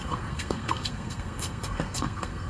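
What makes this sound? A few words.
tennis racket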